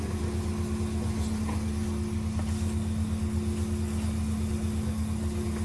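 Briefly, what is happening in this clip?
A steady low mechanical hum, like a motor running, with a steady higher tone over it.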